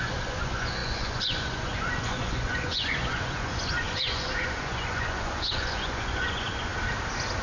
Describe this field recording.
This was recorded in peak summer season at a packed camping site. But it was also recorded during the early hours of the day, when most campers were still asleep. I used the internal XY mics on the Zoom H2N and a wind sock for this one.